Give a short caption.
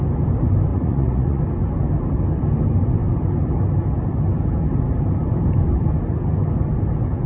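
Steady low rumble of tyre and engine noise heard inside a moving car cruising along a highway.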